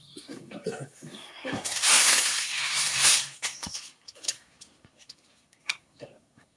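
Handling noise as the recording device is gripped and repositioned: about a second and a half of loud rubbing and rustling on the microphone, then a few light knocks and clicks.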